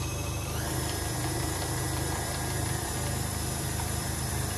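KitchenAid Classic stand mixer running its pasta roller attachment: a steady motor whir with gear hum and rattle. About half a second in, the pitch steps up slightly and the sound gets a little louder.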